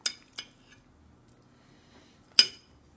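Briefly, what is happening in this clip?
Metal food bowl clinking as a toddler picks pasta out of it: five sharp clinks with a short high ring, the first and last the loudest.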